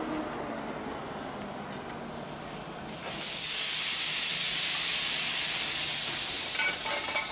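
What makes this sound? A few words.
electric locomotive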